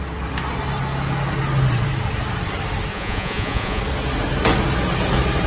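Low, steady rumble of road traffic, swelling as a vehicle passes about one and a half seconds in, with a single sharp click near the end.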